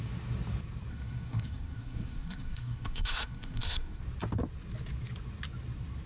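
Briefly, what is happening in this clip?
Scattered light metallic clicks and scrapes of small engine parts and hardware being handled by hand during top-end disassembly, over a steady low hum.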